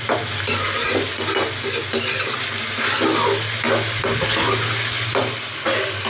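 Chicken in tomato masala sizzling steadily as it is fried in a karahi, with a spatula scraping and knocking against the pan at irregular moments as it is stirred. This is the bhuna stage of chicken karahi: frying on until the oil separates from the masala, which it has not yet done.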